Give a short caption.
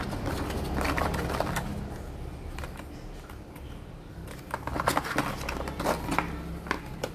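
Packaged fishing lures being handled.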